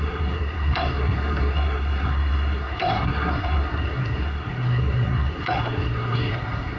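Three sharp metallic clicks, each with a brief ring, irregularly spaced about two to three seconds apart, from the Wolseley WD8 stationary engine as it is handled between start attempts; the engine is not running.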